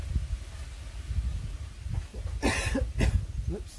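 A woman's short exclamation, 'oops', with a cough-like burst of breath, about three quarters of the way in, over a steady low rumble.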